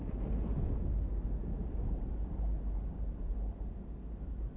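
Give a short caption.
Toyota FJ Cruiser driving on a snow-covered trail.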